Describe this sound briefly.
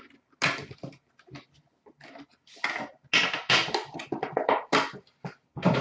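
A sealed hockey card box being opened by hand.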